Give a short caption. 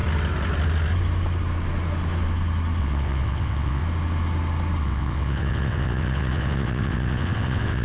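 Four-wheel-drive engines running steadily as a Toyota LandCruiser 70 Series and a dual-cab ute climb a steep, rocky dirt track.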